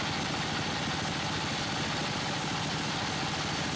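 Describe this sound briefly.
Band sawmill running and cutting through Albizia procera (wangkal) timber: a steady, unbroken machine noise of the running blade and its drive.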